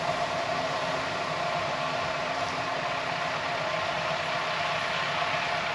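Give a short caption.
Heavy diesel machine engine running steadily.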